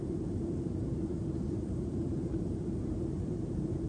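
Steady drone of a Boeing 737-700 as heard from inside the cabin: engine and airflow noise, even and unbroken, with a strong steady hum in the low range.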